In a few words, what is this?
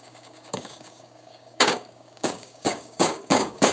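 hand handling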